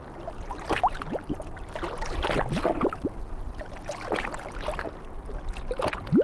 Presteskjær, 1394 Nesbru, Norway, soundscape
13 August, ~13:00